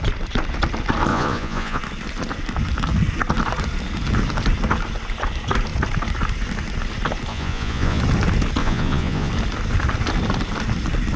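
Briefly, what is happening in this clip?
Mountain bike riding fast down a dirt and gravel downhill trail.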